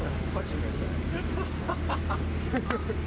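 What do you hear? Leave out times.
A car engine idling close by, a steady low rumble, with people talking in the background.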